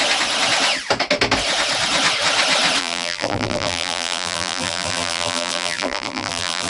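Stick blender whizzing in a glass jug of soap oils, run in several pulses with short breaks about every two and a half seconds, to mix clay and goat's milk powder thoroughly into the oils.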